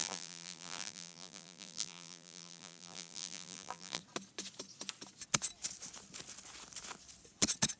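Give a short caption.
Knocks and taps of hand building work with bamboo, scattered and uneven.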